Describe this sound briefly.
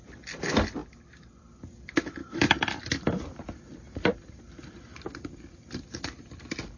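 Plastic toy train parts and a screwdriver handled on a hard floor: scattered clicks, taps and clatter.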